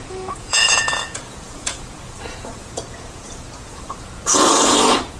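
Green glass bottles clinking together once about a second in, with a brief ringing, as one is picked up from among them; a short rushing noise follows near the end.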